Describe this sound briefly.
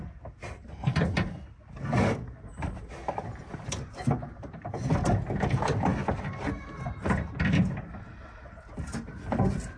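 Hands working wiring in an old truck's engine bay: irregular rustling of cables, clicks and light knocks of metal parts.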